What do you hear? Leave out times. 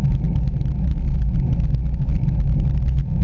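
Steady wind buffeting and road rumble on a bicycle-mounted Garmin VIRB action camera's microphone as a road bike climbs at about 22 km/h. It is a loud, even, low rumble with no distinct events.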